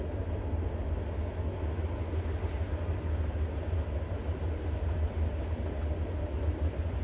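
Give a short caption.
Norfolk Southern freight train's cars rolling past: a steady, unbroken low rumble of wheels on rail.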